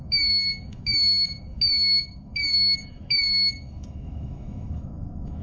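Motorcycle turn-signal flasher beeping in time with the flashing LED turn signals. Each beep is a short, high, steady tone repeating about every three-quarters of a second, and the beeping stops about three and a half seconds in.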